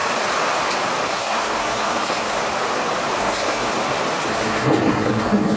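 Heavy rain pouring down steadily in a severe thunderstorm, with a low rumble of thunder building near the end.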